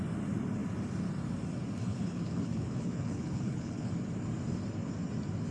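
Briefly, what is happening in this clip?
Passenger train running along the track, heard from inside a car: a steady low rumble of wheels on rails.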